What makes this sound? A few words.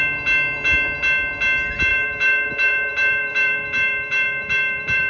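crossing bell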